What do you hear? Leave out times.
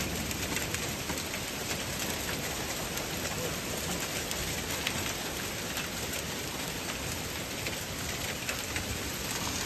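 Steady rain falling hard on a porch and garden during a storm.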